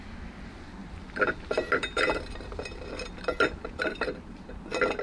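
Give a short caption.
Stainless steel cat food bowl clinking and rattling against wooden deck boards as a cat eats from it and nudges it. A series of sharp metallic clinks that ring briefly, coming in irregular clusters.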